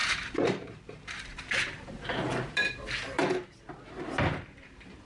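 Household objects being handled and set down: a string of sharp knocks and clinks, about eight over four seconds, a few briefly ringing. The loudest knock comes about half a second in.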